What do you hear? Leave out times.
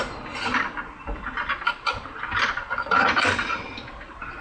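Hands working plastic parts of a Mr. Christmas carousel's rotor and circuit-board assembly.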